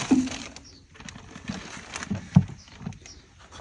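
Plastic bag rustling and a few short knocks as a used spin-on oil filter is handled inside the bag and dropped into a plastic bucket. The loudest knock comes about two and a half seconds in.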